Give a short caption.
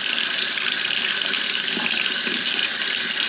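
Kitchen faucet running steadily, its stream splashing through a mesh RV air-conditioner filter into a stainless steel sink as the filter is back-flushed to wash out trapped dirt.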